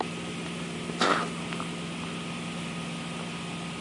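Biting into the firm skin of a wild rose hip and chewing it: a sharp click just after the start and one short crunch about a second in, followed by a few faint chewing ticks, over a steady low hum.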